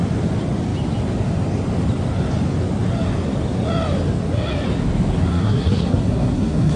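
Steady low outdoor rumble, with two faint short rising-and-falling animal calls about four seconds in and a small click near the end.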